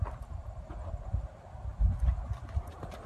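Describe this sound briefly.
Hoofbeats of a ridden horse moving out on gravel footing, a run of quick thuds and crunches.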